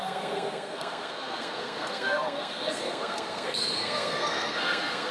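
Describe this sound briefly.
Live indoor basketball game sound in a large gym: the ball bouncing on the court, sneaker squeaks, and shouting from players and the crowd.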